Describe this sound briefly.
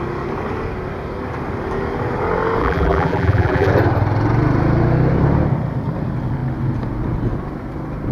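Street traffic.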